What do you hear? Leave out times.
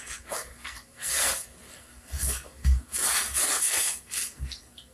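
Scattered rustles and a couple of sharp clicks from a person shifting and pulling against soft wrist restraints strapped to a waist belt: fabric and strap noise.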